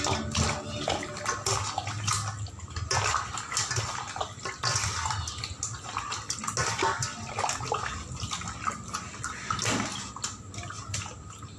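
Hands squishing and turning pieces of pork belly in a wet marinade in a basin: irregular wet squelches and smacks.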